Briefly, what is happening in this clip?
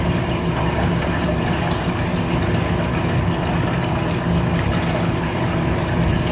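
Eating noodle soup: faint slurps and liquid sounds with a few soft clicks of chopsticks and spoon, over a steady background hum.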